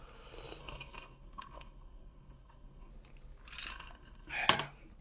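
Cola drunk from a glass in sips and swallows, with small clicks, then the glass set down on the table with one sharp knock near the end.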